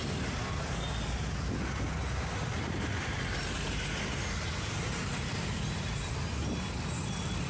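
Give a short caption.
Busy city street traffic: a steady rumble of motorcycles, cars and buses moving in congestion.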